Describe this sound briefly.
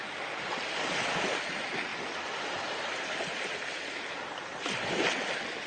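Ocean surf.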